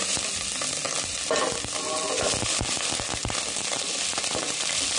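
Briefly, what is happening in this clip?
Pork rib pieces sizzling steadily as they sear in a little hot oil with minced onion in a stainless steel pot.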